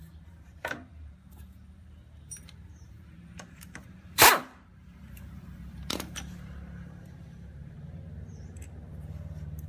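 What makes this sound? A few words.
hand tools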